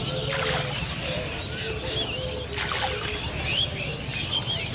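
Birds chirping around a pond, with a low call repeating steadily underneath. Twice a brief sharp plop as thrown bait hits the water.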